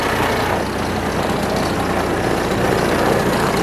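Diesel engine of a Manitou telehandler running steadily close by, with a slight rise in level about halfway through.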